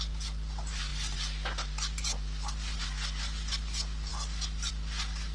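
Metal slotted spatula scraping and stirring a thick onion-tomato spice paste around a nonstick wok, in quick irregular strokes, over a steady low hum.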